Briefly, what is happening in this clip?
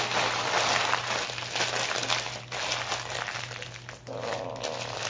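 Crumpled wrapping being squeezed and handled in the hand close to the microphone, crinkling and crackling unevenly.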